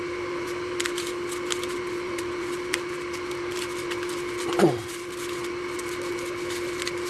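Hands pressing chicken tenders into a dry crumb coating mix on foam plates: faint crackles and rustles over a steady background hum. About four and a half seconds in there is a short squeak that falls in pitch.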